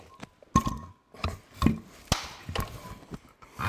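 About six knocks and clunks from handling a removed Ferguson 23C diesel cylinder head, one of them about a second in with a short metallic ring.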